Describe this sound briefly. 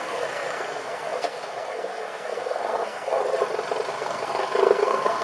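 Motorcycle engine running as the bike rides along, with road and wind noise.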